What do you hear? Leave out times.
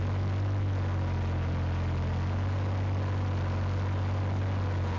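New Holland 3630 tractor's diesel engine, fitted with a modified injection pump and turbo, running loud and steady at a constant speed.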